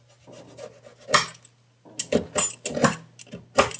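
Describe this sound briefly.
Small knife peeling and trimming fresh ginger root on a wooden cutting board.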